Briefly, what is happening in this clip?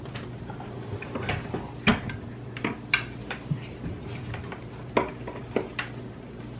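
Kitchen cupboards, drawers and utensils clicking, knocking and clattering at irregular moments as someone rummages for measuring cups.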